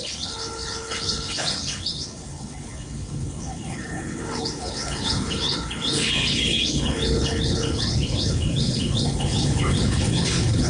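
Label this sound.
bird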